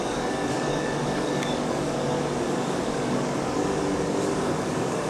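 Steady hum and hiss of a building's ventilation, with faint short tones coming and going over it.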